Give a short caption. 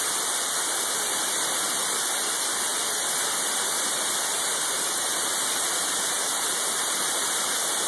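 Turbine jet engine of a jet-powered hearse running steadily with the afterburner not yet lit: a loud, even rushing roar with no change in pitch.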